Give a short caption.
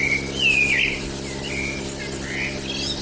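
Car engine running steadily.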